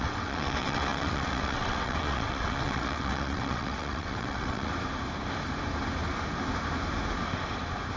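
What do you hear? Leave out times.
Motorcycle engine running as the bike rides along, heard from a camera mounted behind the windscreen; the engine note falls and rises in the quieter first part.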